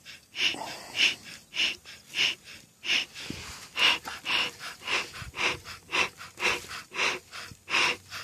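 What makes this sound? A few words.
bee smoker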